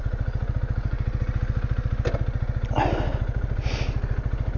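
Honda CB125R's 125 cc single-cylinder four-stroke engine running steadily at low revs as the motorcycle moves off slowly, with a couple of light knocks partway through.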